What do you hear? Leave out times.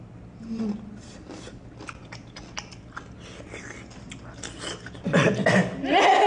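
Crisp crunching and chewing of raw cucumber slices close to the microphone, a quiet run of small crunchy clicks.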